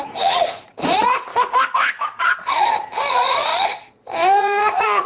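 A baby laughing hard in high-pitched belly laughs, in three bouts with short breaks between them.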